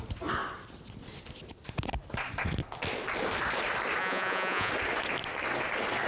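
Audience applauding, a dense clapping that starts about three seconds in after a few scattered knocks.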